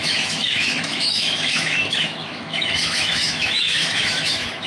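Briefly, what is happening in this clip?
A flock of caged budgerigars chattering: a dense, unbroken mix of chirps, warbles and squawks, with a flutter of wings now and then.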